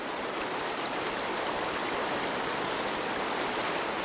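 Fast, muddy floodwater rushing through a stream channel, a steady, even rush of water.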